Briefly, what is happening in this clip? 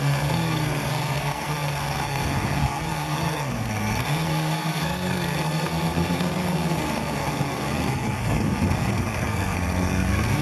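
Quadcopter's electric motors and propellers buzzing, heard close up from on board, the pitch rising and falling as the throttle changes, with two deep swings in pitch, over a steady hiss.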